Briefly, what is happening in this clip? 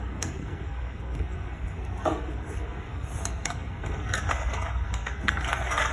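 Small plastic toy vehicles being handled and rolled across a tile floor.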